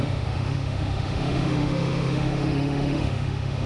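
Kawasaki Ninja 250's parallel-twin engine running at a steady, even pace while the bike is ridden, with wind and traffic noise around it.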